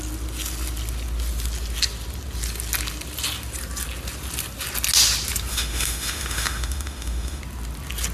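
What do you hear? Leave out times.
Foam beads and clear slime (floam) being worked by hand.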